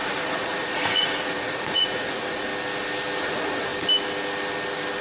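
Touchscreen control panel of an FPM inkjet printer giving short, high key beeps as it is tapped: three beeps, two of them just after a click. A steady low hum runs underneath.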